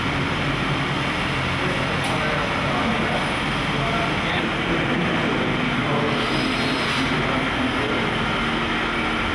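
Steady room ambience of a large hall: an even rumble and hiss with a faint low hum, broken by two faint clicks.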